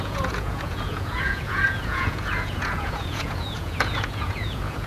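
Chickens clucking in the background while small birds chirp in short falling calls. A sharp click comes about four seconds in.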